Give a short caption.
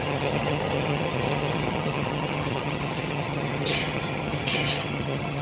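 Steady engine and road rumble inside a moving MAN NL323F A22 city bus, with a few sharp rattles and knocks from the body.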